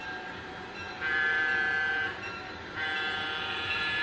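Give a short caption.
Diesel locomotive horn sounding the grade-crossing pattern, two long blasts, a short one and a long one, over a steady running rumble that grows louder as the train approaches.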